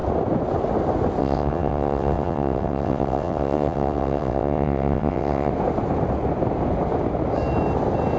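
Wind rushing hard over the microphone of a hang glider in flight. From about three-quarters of the way in, the glider's variometer beeps in a quick run of short pips, its pitch creeping slightly upward: the climb tone that signals rising air.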